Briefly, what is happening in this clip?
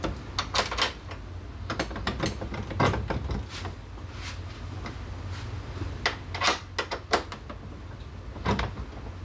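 Irregular sharp clicks, knocks and clatter of tools and parts being handled during scooter maintenance, over a steady low hum.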